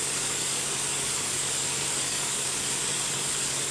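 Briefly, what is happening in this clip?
Band sawmill running with a steady, unchanging drone, a constant low hum under it and a thin high whine above.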